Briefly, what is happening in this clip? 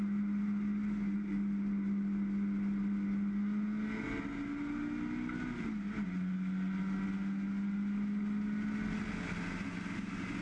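Vintage race car's engine heard from inside the open cockpit, pulling hard at a steady pitch that slowly climbs.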